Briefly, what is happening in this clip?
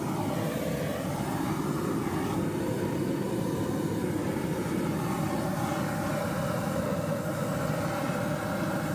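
Propane roofing torch burning steadily and loudly as it heats and softens a torch-down modified bitumen membrane.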